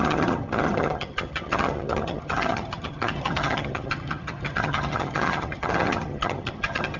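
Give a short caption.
A Mack Rides bobsleigh roller coaster train being hauled up its chain lift hill.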